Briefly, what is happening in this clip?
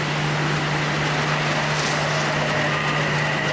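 Steady ambience of an elevated railway line in the rain: an even hiss with a constant low hum and a faint high steady tone, with no train passing.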